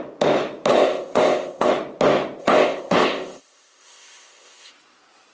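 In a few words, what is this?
mallet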